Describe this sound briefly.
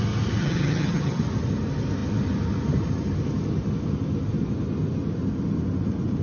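Car road noise heard from inside the cabin while driving: a steady low rumble of engine and tyres.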